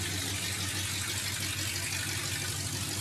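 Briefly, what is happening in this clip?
A Ford 351 V8 in a 1967 Mustang idling steadily and loud, with no exhaust system fitted, so it runs through open pipes.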